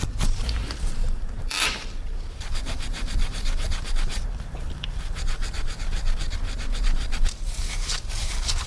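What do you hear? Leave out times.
Steel wool rubbing over a small threaded brass fitting held in gloved fingers, polishing the threads.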